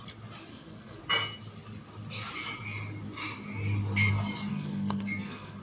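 Metal multimeter probe tips tapping and scraping against the screw terminals of a 12 V 4 Ah battery: a scatter of small, sharp clicks and clinks.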